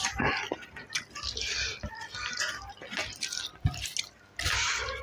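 Eating sounds: wet chewing and sharp mouth-smacking clicks, with squishing of curry-soaked rice being mixed by hand on a steel plate.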